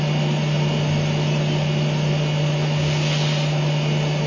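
Steady low electrical hum, the mains hum of the recording setup, holding one unchanging tone. A faint soft hiss comes about three seconds in, and a tiny click near the end.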